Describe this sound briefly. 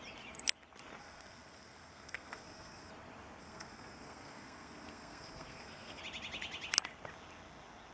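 Outdoor pasture ambience: birds chirping over a steady background hiss.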